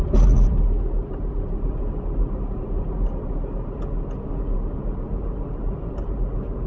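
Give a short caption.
Steady low rumble of a car's engine and road noise heard inside the cabin while driving.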